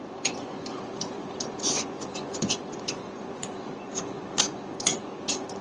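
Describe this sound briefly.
Eating sounds from rice and snail curry eaten by hand: irregular short wet clicks, smacks and rubbing. A steady low hum runs underneath.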